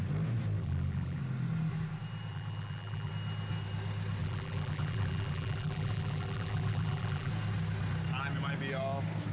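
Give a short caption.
Nissan 240SX's turbocharged KA24DE 2.4-litre four-cylinder engine idling, its idle stepping up and down in pitch. It runs a little rough while still warming up, which the owner puts down to a misfire and a suspected leak in the exhaust or the intake couplers.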